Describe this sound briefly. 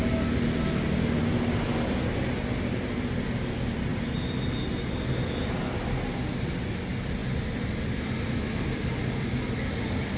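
A passenger train of stainless-steel coaches rolling along beside the platform.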